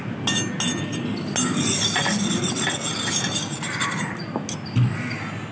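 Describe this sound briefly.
Small metal cooking utensils clinking and tapping: a steel spoon against steel bowls and a miniature iron pan. There are a few sharp clinks, with softer scraping and two stretches of faint hiss between them.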